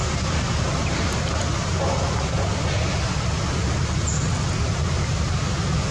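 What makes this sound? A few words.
ambient noise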